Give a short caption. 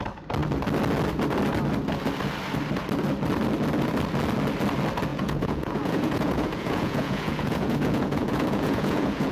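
Fireworks finale.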